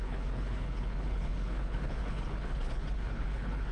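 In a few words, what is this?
truck engine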